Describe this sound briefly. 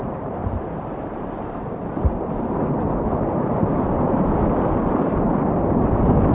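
Steady rush of creek whitewater around a kayak running a class II–III rapid, heard close up from a GoPro mounted on the boat, with a few dull knocks.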